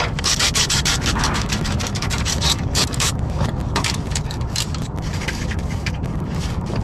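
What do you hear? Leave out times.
Hand ratchet wrench clicking in quick runs that start and stop, as the bolts holding a truck's plastic underbody shield are backed out.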